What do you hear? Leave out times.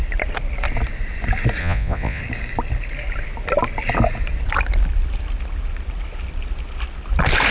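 Water sloshing and splashing against a GoPro's waterproof housing as it moves through shallow sea water and at the surface, with scattered small clicks and pops. A few louder splashes stand out.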